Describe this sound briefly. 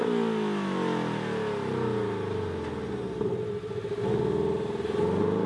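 Aston Martin V12 Vantage S Roadster's V12 accelerating away, its revs climbing again and again through the gears.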